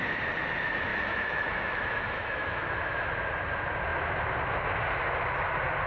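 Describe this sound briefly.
Boeing 787-8's GEnx-1B turbofan engines during touchdown and landing rollout.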